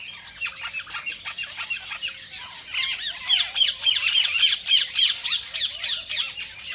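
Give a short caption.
A flock of rose-ringed (Indian ringneck) parakeets screeching, harsh calls repeated in rapid runs that come and go in bouts.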